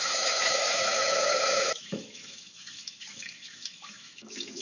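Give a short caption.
Kitchen sounds in short cuts.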